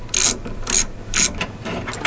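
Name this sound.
ratchet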